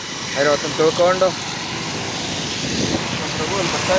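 Road traffic on a wet road: a steady hiss of tyres and engines that grows slowly louder toward the end.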